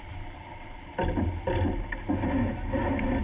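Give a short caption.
Sailboat under way in choppy water: a steady rush of water and wind noise on the deck-mounted microphone, with a few sharp clicks of deck gear.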